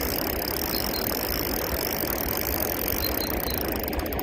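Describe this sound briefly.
Spinning reel clicking lightly while a hooked fish is played on a float rod, over a steady outdoor hiss.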